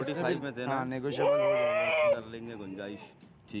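Kota goat bleating: one drawn-out, wavering bleat lasting about a second, starting about one and a half seconds in.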